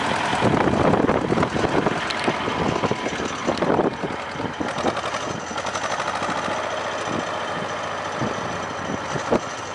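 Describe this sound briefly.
T-25 tractor's two-cylinder air-cooled diesel engine idling, warming up after a cold start in −5 °C frost.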